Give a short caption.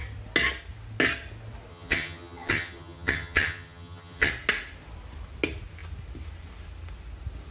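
Onions being stirred in a frying pan as they sauté. The utensil scrapes and knocks against the pan in quick, irregular strokes.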